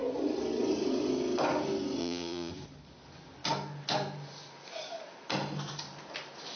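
A hand stamp knocked down onto sheets of paper on a tabletop: four sharp knocks spread over several seconds, with lighter taps between. A pitched, wavering, howl-like sound fades out in the first two seconds or so.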